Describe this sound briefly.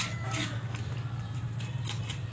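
Hands scraping scalded hair off a piglet's carcass: a string of short, irregular rasping scrapes and rubs over a steady low hum.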